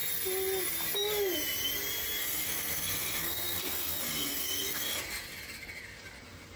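Small toy RC helicopter's electric rotor motor whining in flight, its pitch wavering up and down with the throttle. A sharp knock about three and a half seconds in as it hits the wall, after which the whine dies away as it comes down on the floor.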